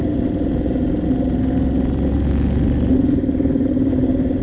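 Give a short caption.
Moto Guzzi V7's air-cooled transverse V-twin running steadily on the move.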